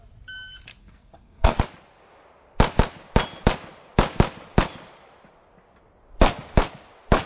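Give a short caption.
Open-division 9mm Major competition pistol (Blackdog Custom) fired rapidly in pairs and longer strings of shots, with steel targets ringing on some hits.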